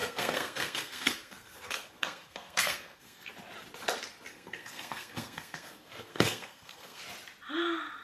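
A cardboard parcel being torn open by hand: irregular ripping, rustling and crackling of box and packaging, then one sharp loud snap about two-thirds through. A short pained vocal cry follows a second later, after which it goes quiet.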